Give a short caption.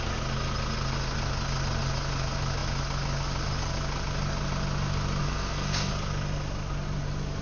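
A motor vehicle engine idling steadily with a low hum, under a constant hiss of rain.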